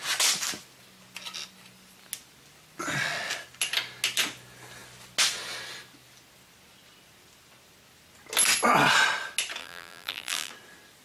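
Scattered metal clicks and clinks of a hand wrench being fitted to and worked on the top cap of a Honda Shadow fork tube to loosen it, with a louder burst of handling noise about eight seconds in.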